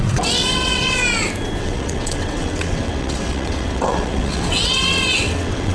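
Ginger kitten meowing twice: a high-pitched call of about a second, then a shorter one about four and a half seconds in.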